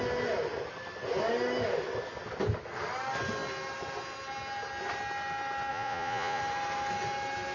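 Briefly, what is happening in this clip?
Small electric motors of radio-controlled toy construction machines whining, rising and falling in pitch as they start and stop in short runs.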